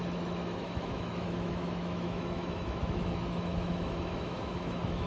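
MBTA Green Line light-rail car standing at the platform, its onboard equipment giving a steady hum with a constant low tone.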